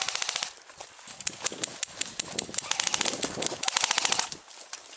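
Airsoft rifles firing on full auto: four bursts of rapid, evenly spaced clacking, a short one at the start and three longer ones after it.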